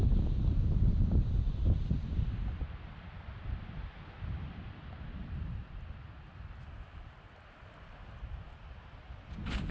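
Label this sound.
wind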